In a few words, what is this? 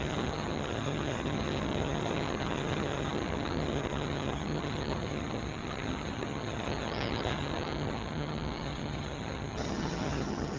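whitewater rapids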